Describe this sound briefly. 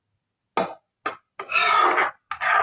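Spatula scraping and stirring through thick mustard-paste fish gravy in a kadai.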